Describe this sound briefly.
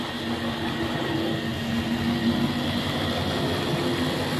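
Small electric motor of a model railway tank locomotive whirring steadily as it runs, its wheels and its coaches' wheels rumbling along the track. The locomotive has just been repaired and serviced.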